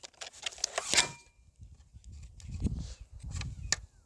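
Rustling and small plastic clicks close to a clip-on microphone as a pair of sunglasses is unfolded and put on. The clicks fall mostly in the first second or so, and low rumbling handling noise follows in the second half.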